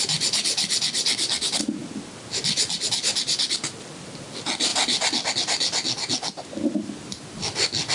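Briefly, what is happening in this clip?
A nail file being drawn quickly back and forth across a fingernail in a manicure, a dry rasping scrape of rapid strokes.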